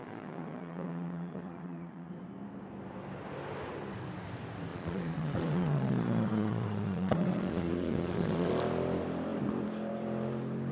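Bentley Continental GT3 race car's 4.0-litre twin-turbo V8 going past. The engine note falls as the car slows by, with one sharp crack about two-thirds of the way in, then climbs again as it accelerates away.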